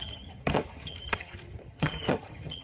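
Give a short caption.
Aerial fireworks going off repeatedly: many sharp bangs and pops at irregular intervals.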